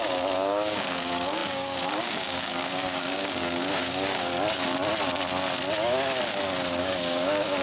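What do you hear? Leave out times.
String trimmer engine running steadily at high throttle while cutting tall grass, its pitch wavering up and down as the load changes.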